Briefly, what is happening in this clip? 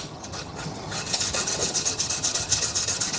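Sandpaper being rubbed by hand over the cured epoxy and carbon resin patch on a carbon bicycle rim, faint, in several runs of quick strokes with short pauses between them.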